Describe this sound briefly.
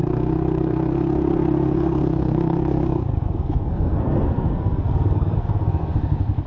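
Honda 400EX sport quad's air-cooled single-cylinder four-stroke engine running while ridden.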